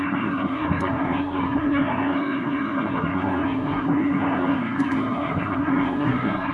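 Amplified harsh-noise drone: one loud steady low tone held under a dense, grinding wash of distorted noise. The tone drops out briefly near the end, then comes back.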